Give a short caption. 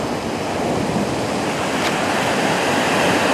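Sea waves breaking on a beach.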